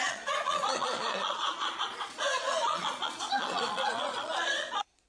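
Laughter, lively and continuous, cut off suddenly about five seconds in.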